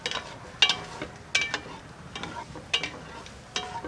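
Scattered light clicks and crackles of a plastic vinegar bottle being handled and tipped over a glass jar.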